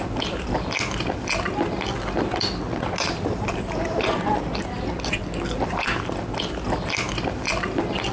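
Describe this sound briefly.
Close-miked eating: chewing and biting into a chicken leg and biryani, with sharp wet mouth smacks and clicks coming irregularly, about a dozen of them.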